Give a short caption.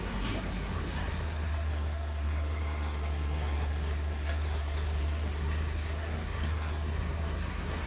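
JCB tracked hydraulic excavator's diesel engine running steadily under load as it digs and swings.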